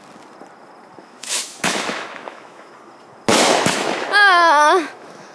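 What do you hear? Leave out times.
Aerial fireworks finale.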